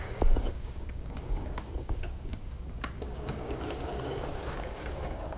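Model train locomotive with a Power-Torque drive running slowly on track: a faint motor whir with irregular light clicks from the wheels on the rails. It is low on power and hasn't run in a long while, and probably needs fresh oil.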